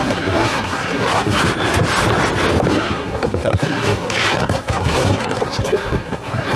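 Cardboard packaging scraping and rustling against the trailer's roof edge, with irregular knocks and scuffs throughout.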